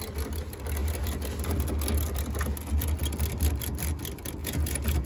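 Outdoor condensing unit of a split-system air conditioner running during a refrigerant pump-down: a steady low compressor hum with a fast buzzing rattle over it.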